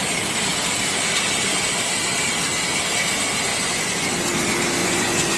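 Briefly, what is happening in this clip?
Snack extrusion line machinery running steadily.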